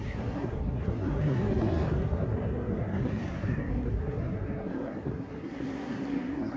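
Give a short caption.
Jet noise from Blue Angels jets flying overhead.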